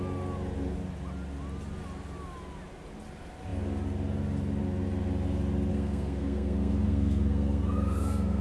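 A steady droning hum made of several pitches. It sinks for a moment about two to three seconds in and then comes back. Faint rising and falling whistle-like tones drift above it a few times.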